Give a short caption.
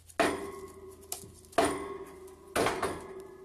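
A lorikeet beating a toy chicken about its cage.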